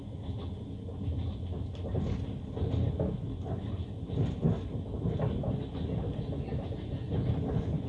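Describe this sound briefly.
Passenger train running, heard from inside the carriage: a steady low rumble with irregular clatter and knocks.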